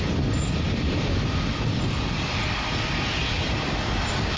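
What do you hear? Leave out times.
Jet airliner engines: a steady, loud low roar.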